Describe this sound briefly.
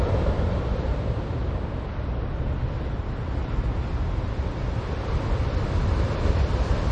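Ocean surf breaking and washing ashore, mixed with wind buffeting the microphone: a steady rushing noise with a heavy low rumble.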